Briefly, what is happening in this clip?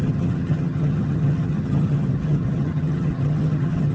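Volkswagen Scirocco R on the move, in edited sections that change abruptly.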